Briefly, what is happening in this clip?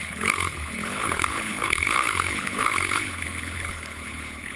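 A four-stroke racing quad's engine heard from its own onboard camera, run hard at high revs.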